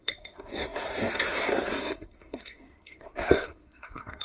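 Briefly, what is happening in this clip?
Instant noodle soup being eaten: several slurps of noodles and broth, chewing, and short clicks of chopsticks against a bowl.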